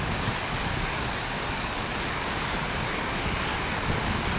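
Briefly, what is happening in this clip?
Steady rushing noise of a large waterfall in spate, even and unbroken.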